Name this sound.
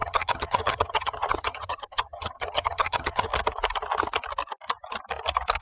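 typing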